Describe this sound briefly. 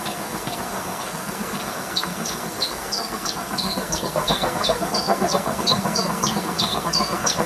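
Distant steam locomotive working away.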